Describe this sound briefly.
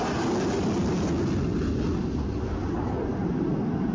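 F-16 fighter jet's engine noise as it makes a low pass and climbs away.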